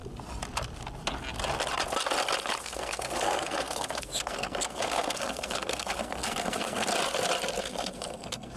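Dense clattering and scraping: rocks rattling against the plastic of a Bruder toy dump truck as it is moved.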